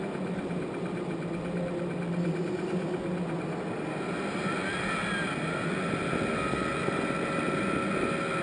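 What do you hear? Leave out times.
Steady mechanical running noise like small motors.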